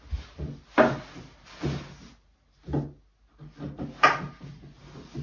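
Several wooden knocks and scuffs from a birch-plywood shooting table as a person sits down on its bench and sets his hands and arms on the top, with shuffling footsteps. The sharpest knocks come about a second and a half and about four seconds in.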